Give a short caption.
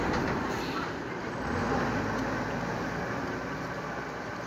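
A motor vehicle on the road runs with steady traffic noise.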